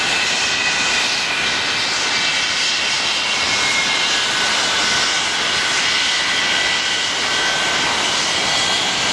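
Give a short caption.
English Electric Lightning's twin Rolls-Royce Avon turbojets running at taxi power: a steady jet roar with high whining tones that drift slowly up and down in pitch.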